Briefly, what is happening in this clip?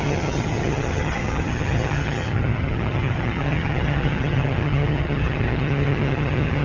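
City street traffic noise: vehicles passing with a steady rumble.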